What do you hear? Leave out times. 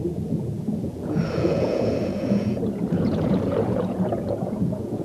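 Scuba diver breathing through a regulator.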